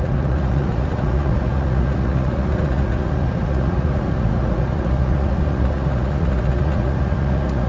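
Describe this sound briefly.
Steady low background hum and hiss with no distinct events, as of a fan or similar machine running in the room.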